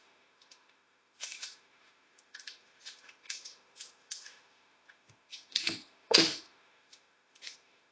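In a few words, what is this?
tape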